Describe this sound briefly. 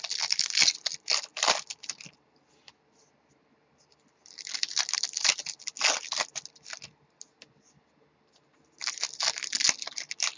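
Foil wrappers of Bowman baseball card packs being torn open and crinkled by hand.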